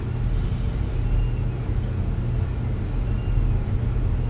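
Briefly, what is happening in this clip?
A steady low background rumble.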